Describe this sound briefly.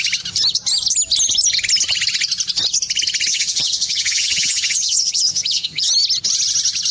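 Dense, continuous chattering of many small songbirds calling at once: high-pitched chirps and rapid trills.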